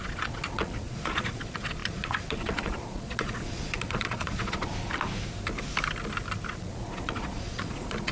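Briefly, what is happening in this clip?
Typing on a computer keyboard.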